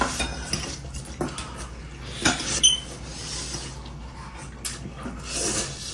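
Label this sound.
cutlery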